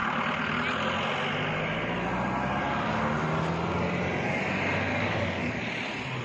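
A vehicle driving on a road: a steady engine hum under road and wind noise, easing off somewhat near the end.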